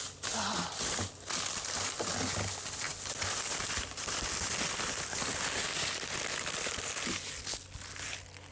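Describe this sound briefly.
Plastic bags and food packaging crinkling and rustling as food is taken out of a refrigerator, with occasional knocks of containers.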